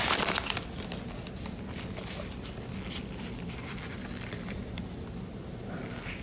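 Foil wrapper of a trading-card pack crinkling as it is torn open, stopping about half a second in; then only the faint rustle of cards being handled.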